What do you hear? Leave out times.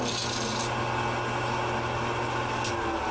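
A skew chisel cutting an acrylic pen blank spinning on a wood lathe: a continuous scraping rasp over the lathe motor's steady hum.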